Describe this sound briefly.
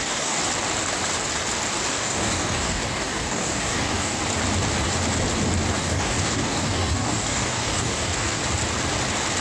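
Steady rain hissing.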